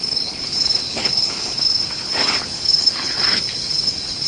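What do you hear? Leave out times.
Crickets chirping in a steady, high, evenly pulsing chorus.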